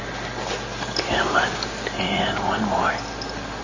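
A person's soft, whispered voice in two short stretches, the first about a second in and the second past the two-second mark.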